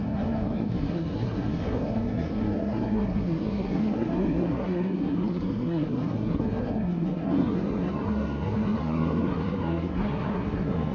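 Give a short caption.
Dirt bike engine cruising steadily, heard close up from the rider's own bike, with wind rumble on the microphone.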